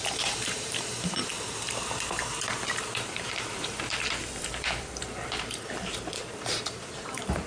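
Mukbang eating sounds: chewing and lip smacks over Jjapaghetti black-bean noodles, with scattered small clicks and taps at irregular moments, and a drink of cola from a glass near the end.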